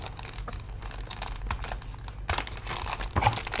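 Clear plastic packaging bag crinkling continuously as hands handle the bagged wired earphones inside it, with many small irregular crackles.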